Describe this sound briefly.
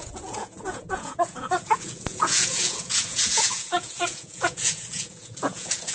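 Chickens clucking softly with many short calls while they scratch and peck through loose wood chips. The chips give a dry, crackly rustle.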